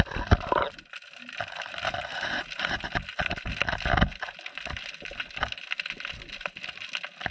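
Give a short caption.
A GoPro in its waterproof housing is lowered from a bridge into the water. It knocks and scrapes in handling and against the wood.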